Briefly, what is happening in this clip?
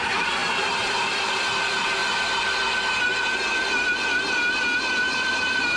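Electric ice auger drilling a hole through lake ice: the motor starts suddenly and runs with a steady high whine as the bit bores down.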